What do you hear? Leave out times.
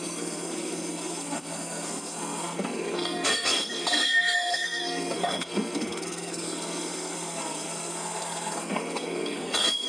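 Automatic double-end pipe chamfering machine running with a steady motor hum.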